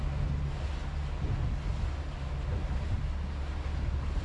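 Steady low drone of a Ranger Tugs R25's engine running under way, heard from inside the cabin, with the wash of water and waves against the hull.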